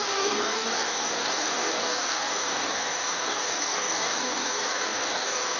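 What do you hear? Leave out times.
Corded electric drill in a bench drill stand, running with a 1 mm bit to bore holes in a small plastic keypad part.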